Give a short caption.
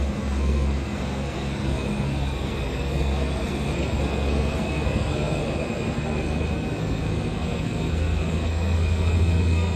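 Santiago Metro AS-02 train running: a steady low rumble with a faint high whine above it.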